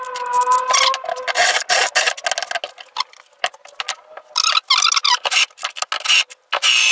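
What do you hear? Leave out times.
Scraping and rubbing of workshop handling, in short irregular bursts with pauses between, and a few brief squeaks.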